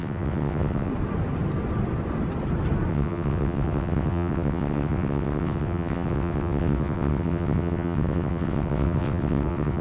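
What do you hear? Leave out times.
Boarding ambience.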